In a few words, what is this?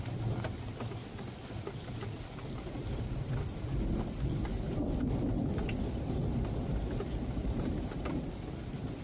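thunderstorm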